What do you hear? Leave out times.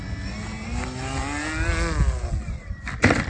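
Brushless electric motor of a large RC flying wing (Emax 660 kV with an 11-inch folding prop) throttling up for a hand launch.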